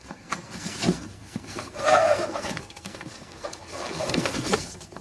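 Cardboard box flaps and plastic and bubble-wrap packaging being handled and rustled, with a brief louder sound about one and a half seconds in.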